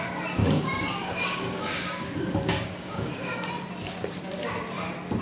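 A little girl talking loudly and excitedly, with a second child's voice, from a home video played back through the room's loudspeakers in a large hall; a steady low hum runs underneath.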